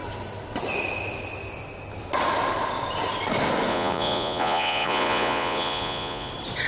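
Badminton rackets hitting a shuttlecock in a fast doubles rally: about six sharp hits, the loudest about two and five seconds in, echoing in a large hall. Short high squeaks from shoes on the court mat sound between the hits.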